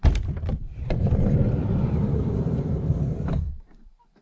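A van's sliding side door being opened: a sharp click of the latch, then about three seconds of low rumbling as the door is worked open, ending in a knock.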